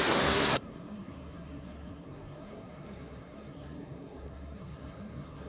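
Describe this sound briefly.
Turboprop engines of a C-130-type transport running loud and steady at close range, an even rush of noise over a steady low propeller hum.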